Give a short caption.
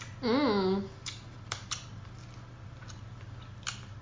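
A person eating a seafood boil up close to the microphone: irregular wet chewing and lip-smacking clicks.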